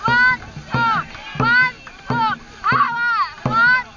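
Dragon boat crew racing at full stroke rate: a rhythmic shout about every two-thirds of a second, one on each paddle stroke, each call starting with a sharp beat from the bow drum, over paddle splashes and rushing water.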